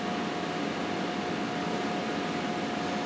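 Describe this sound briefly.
Steady room tone: an even hiss with a faint, constant mid-pitched whine and no distinct handling sounds.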